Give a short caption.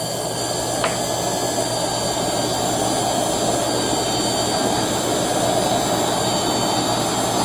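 KingTech K45G4+ model jet turbine starting up in the airframe.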